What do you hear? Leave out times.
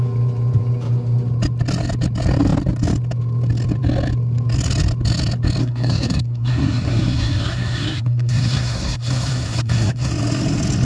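Nova 3000 wood lathe running with a steady low hum while a bowl gouge cuts the spinning acacia blank, giving an irregular scraping broken by frequent sharp knocks.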